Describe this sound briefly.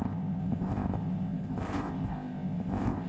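Nissan Y62 Patrol's 5.6-litre V8 running through a Pacemaker exhaust with only a centre muffler and secondary-cat delete pipes.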